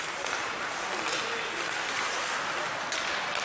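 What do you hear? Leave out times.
Ice hockey in play: a steady hiss of skate blades scraping the ice, broken by sharp clicks and knocks of sticks striking the puck and each other.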